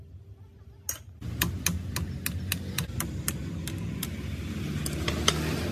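Rusty old Mitsubishi industrial sewing machine's exposed needle-bar mechanism clicking as it is worked, a sharp metallic click about three times a second starting about a second in, over a low steady hum.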